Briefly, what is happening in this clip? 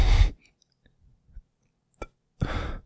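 A man's heavy, panicked breaths and sighs close to the microphone, in about four bursts, one of them starting with a voiced groan.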